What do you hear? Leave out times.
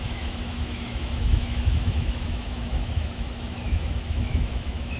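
Insect chirping steadily in a fast, even, high-pitched pulse.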